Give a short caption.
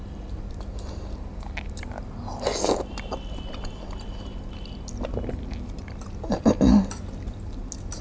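Close-miked eating sounds of soupy masala Maggi noodles: wet slurps and chewing, with sharp clicks of a metal fork against a glass bowl. Several louder slurps come at intervals.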